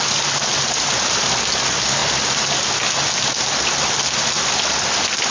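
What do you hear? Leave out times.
Heavy rain pouring steadily on palm fronds and pavement, a dense even hiss.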